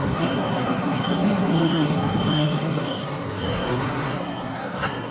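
A vehicle's reversing alarm beeping at one high pitch, about two beeps a second, over a low engine rumble.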